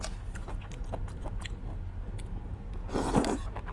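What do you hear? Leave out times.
Close-miked eating sounds: chewing and slurping of noodles and fish balls from a bowl of spicy malatang, with a handful of louder slurps spread through.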